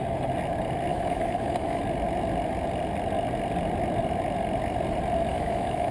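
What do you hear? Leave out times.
Steady rumble of wind and road noise on a bicycle-mounted camera's microphone while riding in city motor traffic.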